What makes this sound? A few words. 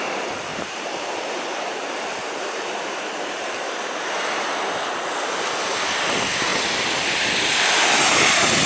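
sea waves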